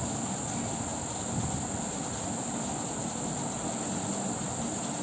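A steady high-pitched whine over a low, even background hiss.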